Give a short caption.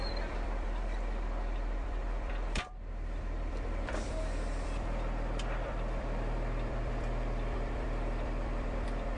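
Concrete mixer truck's diesel engine running steadily, turning the drum to discharge concrete down the chute.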